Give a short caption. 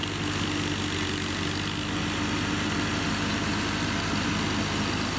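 Ford 7810 tractor's six-cylinder diesel engine running steadily under load while pulling a three-furrow plough through the soil, growing gradually louder.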